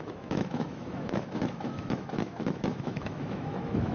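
Aerial firework shells bursting in a quick irregular run of sharp bangs, two or three a second, with crackling between them.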